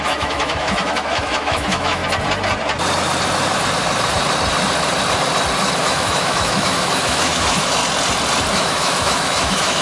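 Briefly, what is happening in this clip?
Heavy MAN KAT off-road truck's diesel engine running steadily.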